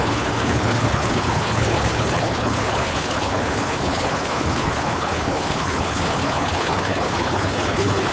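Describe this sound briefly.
Steady roar of distant freeway traffic, an even wash of noise with a faint low hum underneath.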